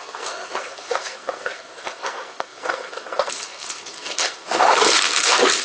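Unboxing handling noise: scattered light taps and rustles of cardboard and plastic packaging, then louder paper rustling near the end as a printed card is handled in the box.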